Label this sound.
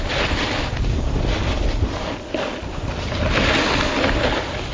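skis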